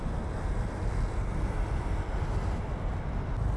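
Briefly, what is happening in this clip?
Riding a motor scooter through traffic: a loud, steady wind rush on the action camera's microphone over the scooter's running engine and the surrounding road traffic.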